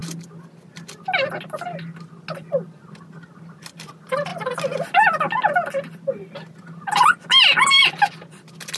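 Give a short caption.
Pomeranian whining: four spells of high, wavering whines with short pauses between them.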